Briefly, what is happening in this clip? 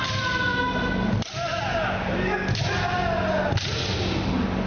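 Bamboo shinai cracking against kendo armour, about ten sharp strikes spread irregularly, amid long drawn-out kiai shouts from several fencers.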